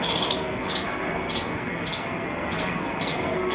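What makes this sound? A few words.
chirping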